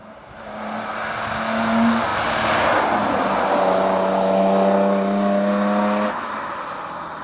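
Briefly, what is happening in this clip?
Mercedes-Benz 190 (W201) hillclimb race car's engine revving hard under acceleration.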